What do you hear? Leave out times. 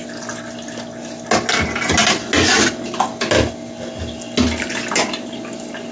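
Curdled milk being scooped from a steel pot with a mug and poured onto a cloth strainer. Scattered knocks and scrapes of the mug against the pot and splashes of whey.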